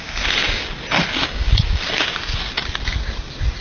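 Rustling and light footsteps in dry straw stubble as shot pigeons lying on it are handled and picked up, with a few sharp clicks around the middle.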